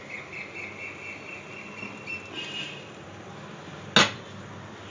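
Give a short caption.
Steel spatula scraping and knocking against a metal pot while stirring a thick gram-flour mixture.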